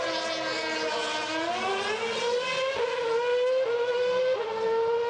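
2012 Formula One cars' 2.4-litre V8 engines accelerating hard through the gears. The high-pitched note climbs and then dips back at each upshift, about three times in the second half.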